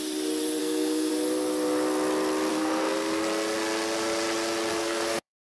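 RMS Arundel Castle's ship's steam whistle sounding one long blast of several tones together over heavy hiss. The pitch rises slightly at first, then holds steady, and the blast cuts off abruptly about five and a half seconds in.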